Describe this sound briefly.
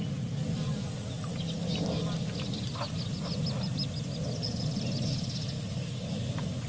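Wild birds calling and chirping.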